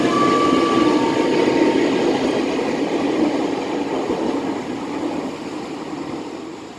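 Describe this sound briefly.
KRL electric commuter train pulling away from the platform and running past.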